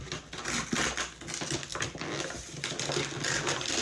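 Irregular clattering clicks and knocks of objects being handled close to the microphone, with two louder knocks about a second in and near the end.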